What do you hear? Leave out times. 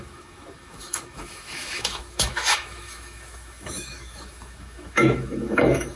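Metal clinks of a snowmobile brake rotor being handled and slid onto the splined jackshaft.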